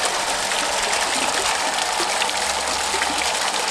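Steady rush of water flowing and splashing in an aquaponic system's filter and tank, a constant even hiss.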